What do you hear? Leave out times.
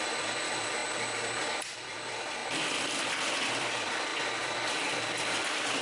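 Steady running noise of milk-house machinery, with the hiss of a hose nozzle spraying water into a stainless sink.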